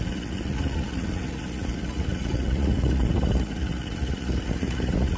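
An engine running steadily: a low rumble with a constant hum.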